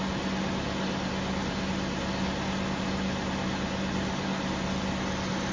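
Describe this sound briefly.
Telehandler engine idling steadily, an even low hum with no change in speed.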